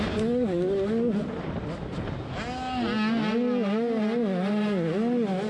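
Two-stroke 85cc motocross bike engine revving hard, its pitch rising and falling as the throttle is worked, about twice a second from about three seconds in. Wind buffets the bike-mounted microphone.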